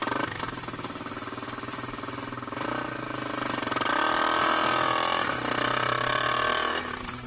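Trail bike engine revving hard up a steep dirt hill climb. The revs rise from about two and a half seconds in, are loudest in the middle, then fall away near the end.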